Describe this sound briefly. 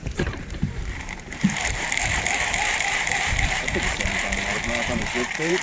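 A baitcasting reel is handled with a few light clicks and knocks.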